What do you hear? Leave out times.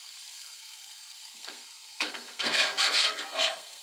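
Ground sausage sizzling on a hot steel flat-top griddle while a metal spatula scrapes across the plate, turning and scraping up meat that is sticking to it. Several scraping strokes.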